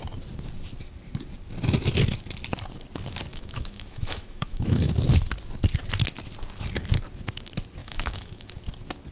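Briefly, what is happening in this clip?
Crunchy dry bar soap being cut into cubes with a blade and crumbled by hand.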